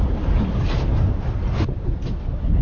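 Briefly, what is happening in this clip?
Heavy wind buffeting the microphone over the wash of the sea against a small boat, with scattered sharp clicks and knocks throughout.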